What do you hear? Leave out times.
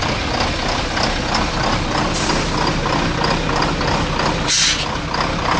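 1987 Volvo F12's 12-litre six-cylinder diesel idling steadily, with several short hisses of air.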